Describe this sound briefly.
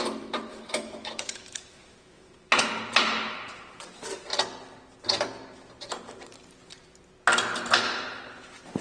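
Steel parts and clamps clanking and ringing against a steel fixture table, with several sharp metallic knocks.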